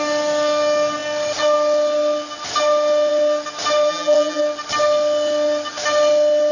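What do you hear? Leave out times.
CNC router spindle running at speed with a router bit cutting a profile into a wooden board: a steady high whine with a hiss of cutting on top.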